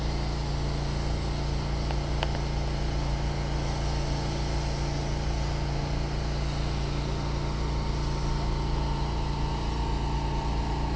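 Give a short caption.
Steady mechanical hum of motor-driven equipment running, made of several constant tones, with a few faint clicks.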